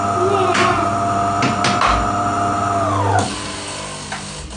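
DeLonghi ECAM350.55 bean-to-cup coffee machine running its switch-on rinse cycle: its pump hums steadily with a whine, then stops about three and a half seconds in. A few sharp clicks come during it, the loudest about two seconds in.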